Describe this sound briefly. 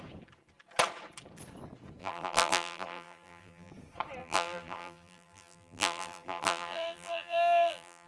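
Gunfire from several shooters firing at once: sharp shots at irregular spacing, often two or three in quick succession, each with a ringing tail.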